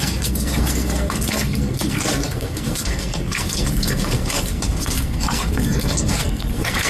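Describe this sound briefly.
A Shiba Inu playing in a water bowl.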